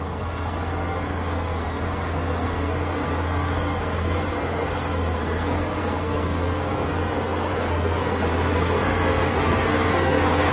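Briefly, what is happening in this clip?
Shantui crawler bulldozer's diesel engine running steadily as the machine pushes earth.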